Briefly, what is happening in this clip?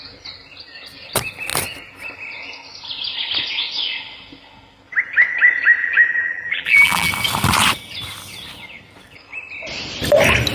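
Small birds chirping and singing in quick, high twittering phrases.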